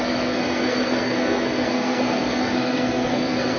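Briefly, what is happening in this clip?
Daewoo DMV-500 CNC vertical machining center running under power.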